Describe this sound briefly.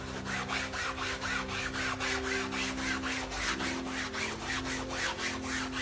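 Sponge scrubbing a wet, soapy fabric mouse pad in quick back-and-forth strokes: a steady, rhythmic wet rubbing.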